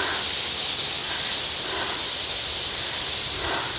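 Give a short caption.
A huge flock of small birds in flight overhead: their massed calls and wings blend into a steady high hiss.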